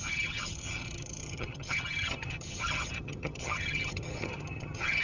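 A baitcasting reel is being cranked in short bursts, about once a second, as a hooked fish is reeled in. A steady low hum runs underneath.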